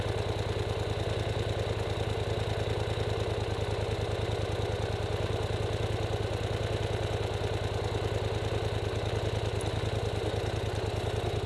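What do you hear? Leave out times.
Polaris Sportsman 850 XP ATV's parallel-twin engine idling steadily while the machine stands still, heard from a camera on its rack.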